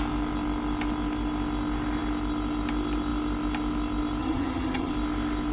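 Steady electrical hum of a heat-pump dryer compressor running on mains power, with one sharp click about a third of half a second in and a few faint clicks later from the buttons of a plug-in energy meter.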